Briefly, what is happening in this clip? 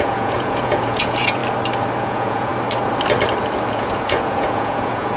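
Scattered, irregular light clicks and taps of a small hand tool on the set screw and plastic rotor head of a toy RC helicopter as the screw is tightened, over a faint steady hum.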